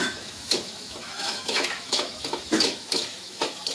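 Metal ladle scraping and knocking against a steel wok, about two or three irregular strokes a second, over the steady sizzle of food stir-frying.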